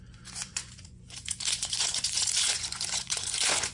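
O-Pee-Chee Platinum hockey card pack's foil wrapper being torn open and crinkled by hand: crackly tearing that starts about half a second in, builds, and is loudest near the end.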